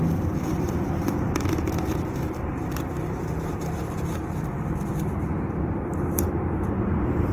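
Steady low background hum and rumble with no distinct events, only a faint click or two.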